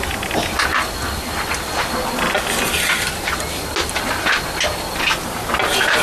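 Light, scattered clicks and taps of chopped green onion being picked from a wooden board and dropped onto a bowl of steamed egg and minced pork, irregular, about a dozen over the stretch, with a faint steady high tone behind them for the first half.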